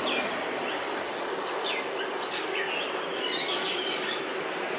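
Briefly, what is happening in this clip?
Many birds chirping and calling over a steady background hiss.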